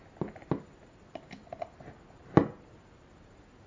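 Scattered small clicks and taps of a nut driver tightening a nut down onto a small machine screw on a headset, about half a dozen light ones with the loudest nearly two and a half seconds in.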